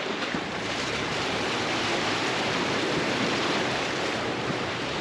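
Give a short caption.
Toyota Prado 4WD driving through a shallow river crossing: water rushing and splashing against the body and wheels, with the engine running underneath.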